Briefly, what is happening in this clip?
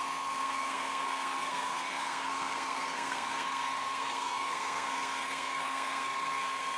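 Handheld hair dryer running steadily: a constant rush of blown air with a steady high motor whine.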